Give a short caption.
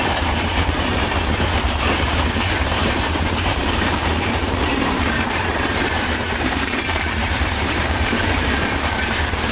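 LHB passenger coaches of an Indian Railways express rushing past close by, with loud wheel-on-rail rumble and clickety-clack over the rail joints.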